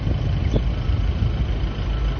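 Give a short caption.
A motor vehicle engine idling: a steady low rumble.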